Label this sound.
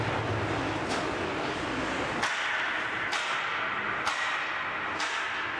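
knocks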